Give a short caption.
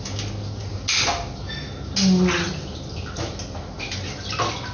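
Water splashing and dripping in a sink basin as raw chicken pieces are rinsed by hand, in scattered small splashes.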